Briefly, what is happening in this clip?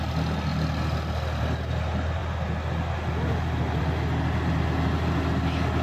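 Sonalika DI 50 RX tractor's diesel engine running steadily under load as it pulls a rotary tiller through flooded paddy mud.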